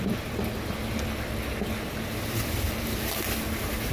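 Knife cutting a green bell pepper on a wooden cutting board: a few light taps and crunches, then a louder brief clatter about three seconds in, over a steady background hiss.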